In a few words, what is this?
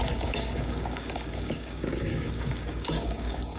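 microphone handling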